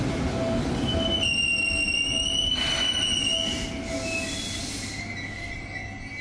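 Seibu 2000 series electric commuter train braking to a stop at a platform: a rumble from the wheels on the rails, with a high squeal about a second in and a lower squeal near the end, the whole sound fading as the train slows.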